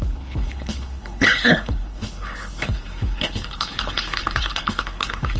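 Small plastic spatula clicking and scraping against a plastic cup as a rubber face mask's liquid and powder are stirred into a paste: a quick run of light clicks from about halfway through. A brief vocal noise about a second in.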